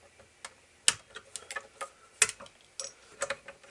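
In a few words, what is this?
rocker switch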